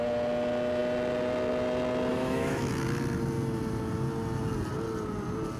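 Onboard sound of a racing superbike engine held at high revs under throttle, with wind rush. A Ducati Panigale V4 R's V4 runs first. About two and a half seconds in, the sound switches to a Kawasaki ZX-10RR's inline-four, at a nearly steady pitch that wavers slightly near the end.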